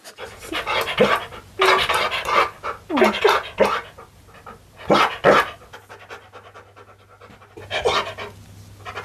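Husky panting in irregular bursts, with a couple of short falling vocal sounds about three seconds in.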